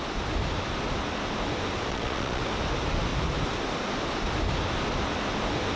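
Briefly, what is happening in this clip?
Ocean surf: a steady rush of breaking waves, with wind gusting on the microphone.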